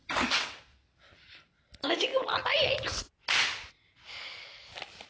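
Loud rustling and knocking of the recording phone being grabbed and swung about, with a voice crying out during the longest burst in the middle.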